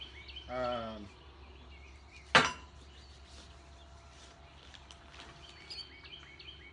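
A single sharp knock about two and a half seconds in as small boxes of sawmill nuts and bolts are handled among the cardboard packing, with birds chirping in the background.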